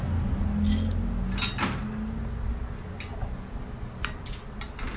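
A metal spoon scrapes and taps against an aluminium wok as fried leaves are scooped out onto a plate. It makes a handful of short, sharp clicks and scrapes over a low steady hum.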